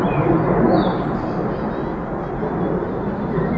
cologne, stadtgarten, parkbank weg süd
stereofeldaufnahmen im juni 2008 mittags
parkatmo und fliegerüberflug
project: klang raum garten/ sound in public spaces - in & outdoor nearfield recordings